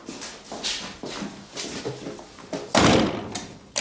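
A cell door slamming shut about three seconds in: a sudden heavy thud that is the loudest sound here, dying away over about half a second. Quieter scattered knocks come before it.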